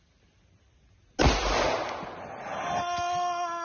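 A single loud rifle shot about one and a half seconds in, with a long trailing decay. The shot is aimed at a .50-calibre cartridge lodged in a side-by-side shotgun barrel downrange, to set off its powder. A held, pitched sound follows for over a second.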